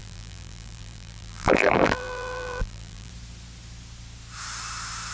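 Aircraft VHF radio audio over the intercom between transmissions: a low steady hum, one very short loud blip of a keyed transmission about one and a half seconds in, then a steady buzzing tone for about a second after it. Near the end the channel opens with a steady hiss.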